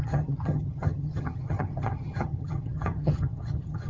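Hands gripping and spinning a new oil filter onto a Kioti CK30 tractor's engine, screwing it on hand tight: a run of short, uneven rubbing and scraping strokes, with one sharper knock a little after three seconds in, over a faint low hum.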